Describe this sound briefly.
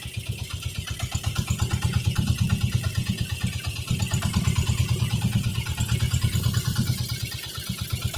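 Inboard engine of a motorized outrigger boat (bangka) running under way, a rapid low pulsing throb that eases off briefly a few times, over the hiss of water and wind.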